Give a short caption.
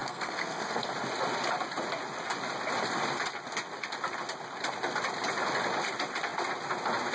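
Hail and heavy rain falling together on grass, concrete and pavement: a steady, dense hiss of rain with sharp ticks of hailstones striking through it.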